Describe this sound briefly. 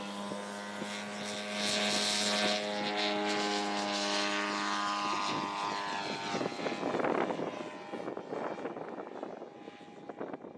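Propeller engine of a model tow plane running at low power.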